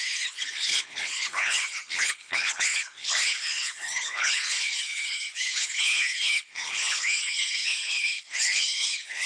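Several young domestic pigs squealing together, many high-pitched squeals overlapping without a break.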